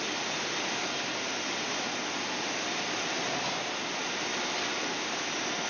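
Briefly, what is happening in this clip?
Double twist bunching (stranding) machine running at speed: a loud, steady rushing noise with faint steady tones mixed in.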